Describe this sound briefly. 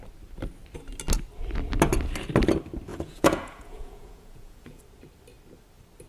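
Pliers and a stainless steel cotter pin clinking and scraping against a steel quick-hitch casting as the pin is clenched over. Scattered sharp metal clicks.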